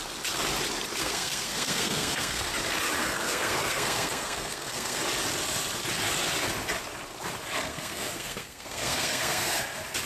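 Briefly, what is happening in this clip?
Boots crunching in snow close by, mixed with the rustle and knocks of rope and gear being handled at a sled, in a dense, uneven run of crunches.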